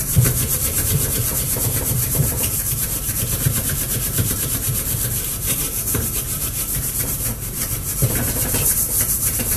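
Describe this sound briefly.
A stainless steel pot being scrubbed by hand.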